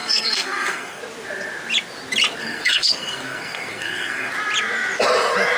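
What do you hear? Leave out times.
A flock of budgerigars chattering: overlapping chirps and warbles coming in bursts, with several short runs of quick, high pips.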